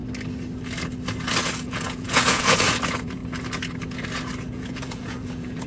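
Brown paper packaging crinkling and tearing as a mailer is opened by hand, in a run of rustles loudest about two and a half seconds in, then dying down. A steady low hum runs underneath.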